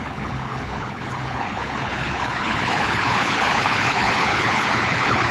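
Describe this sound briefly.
Road traffic inside a concrete road tunnel.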